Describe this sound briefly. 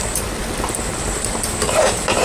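A spatula stirs and scrapes thick masala in a non-stick kadai.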